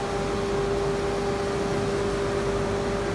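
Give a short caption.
Roller-conveyor shot blasting machine running.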